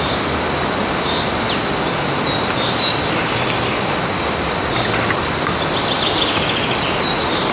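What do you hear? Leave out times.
Forest ambience.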